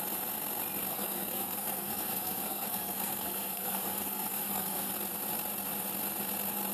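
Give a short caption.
CNC milling machine's end mill cutting a pocket in a metal plate: the spindle motor and the cutting run steadily with a held hum and whine.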